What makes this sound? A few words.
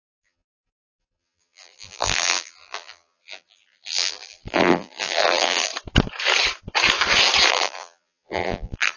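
balloon handling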